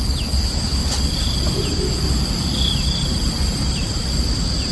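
Insects, crickets among them, keeping up a steady high-pitched drone, with a few short high chirps that drop in pitch and a low rumble underneath.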